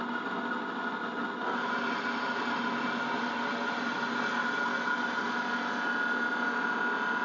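Manual milling machine's spindle running with an end mill cutting into a wooden test block, a steady whine over the noise of the cut. It gets a little louder about one and a half seconds in.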